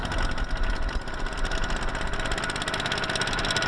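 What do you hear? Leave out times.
Single-cylinder Kubota diesel engines of two-wheel walking tractors running under load as they haul loaded rice trailers through mud.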